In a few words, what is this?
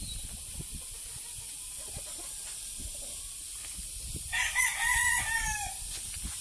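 rooster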